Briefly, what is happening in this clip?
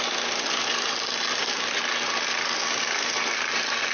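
A model train running: the small stepper motor of a converted KATO Chibiloko locomotive turning with a faint steady whine, and small clicks and rattles from the wheels on the track as it pulls two passenger cars.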